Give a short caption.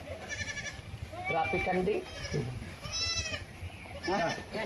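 Goats bleating, a few separate calls one after another, some of them high-pitched.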